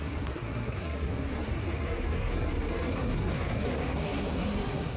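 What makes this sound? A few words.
river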